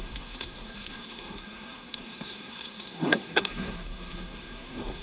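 Dry scrub and brambles rustling and crackling faintly as they are pushed through, with a few short knocks and rustles about two and a half seconds in.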